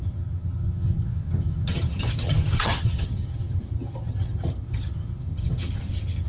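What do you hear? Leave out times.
Wrapped trading-card packs being handled and set down on a table.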